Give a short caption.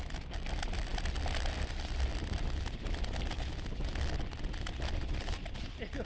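Wind buffeting the microphone over the rattle and tyre noise of a mountain bike riding a rough dirt trail, with a few sharp knocks from the bike over bumps.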